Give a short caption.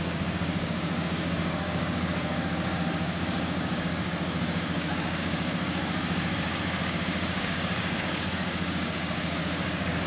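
Large band sawmill running steadily: a continuous loud mechanical hum and hiss that does not break.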